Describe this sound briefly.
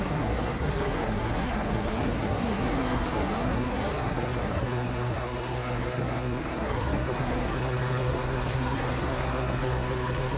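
Motor and propeller of a model airplane in flight, heard from a camera mounted on the plane, under heavy wind rush.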